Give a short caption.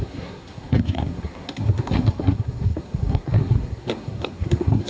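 Long-shaft hand screwdriver turning out a screw from a KNF diaphragm pump's head: a quick, irregular run of light clicks with soft knocks as the handle is twisted back and forth.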